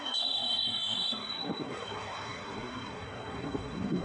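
Referee's whistle: a single shrill blast of about a second, shortly after the start, signalling a stoppage in play. Faint players' shouts follow.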